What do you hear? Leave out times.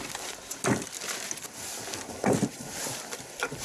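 Short pieces of firewood tossed one at a time into a plastic sled, a long irregular run of sharp wooden knocks on plastic.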